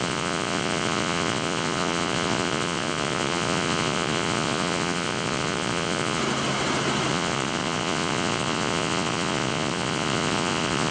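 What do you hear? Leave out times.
Helicopter engine and rotor running steadily in flight, heard from inside the cabin as an even, unbroken drone with a low hum.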